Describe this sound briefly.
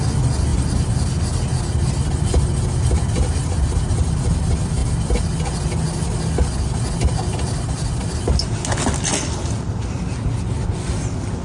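Fine 0000 steel wool scrubbing back and forth on a chrome exhaust-tip trim, rubbing off carbon soot buildup.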